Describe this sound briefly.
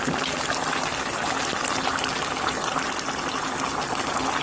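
Pot of green beans, potatoes and ham hock boiling: a steady bubbling of the cooking liquid.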